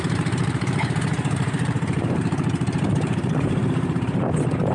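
Outrigger boat's engine running steadily while the boat is underway, a low drone with rapid pulses and a steady hiss above it.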